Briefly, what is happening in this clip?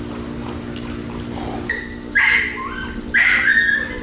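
Excited dog yelping.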